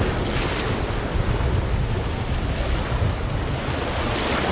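Turbulent white water rushing and splashing down a water-park wild-river channel, right at the microphone at water level, with a steady low rumble.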